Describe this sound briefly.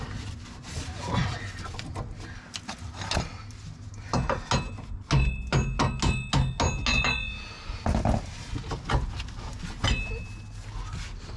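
Steel U-bolts clinking and clanking against the axle and spring brackets as they are worked back into place by hand.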